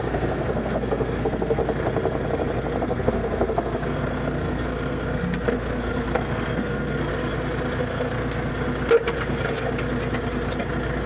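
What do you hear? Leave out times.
Small fishing boat's engine and net hauler running steadily with a constant hum while a trammel net is hauled aboard.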